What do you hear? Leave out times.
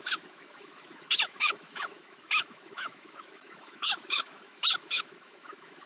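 White stork chicks calling from the nest: short, high cheeps repeated at an irregular pace, sometimes in quick pairs or small runs.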